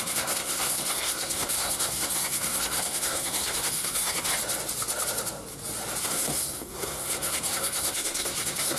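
Dry breadcrumbs mixed with granulated garlic and parsley being shaken in a lidded plastic container: a faint, rhythmic swishing rattle at about four to five shakes a second, pausing briefly twice past the middle.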